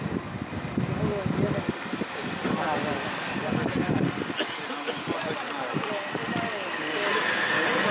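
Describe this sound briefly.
Several men's voices talking in a group, not clearly made out.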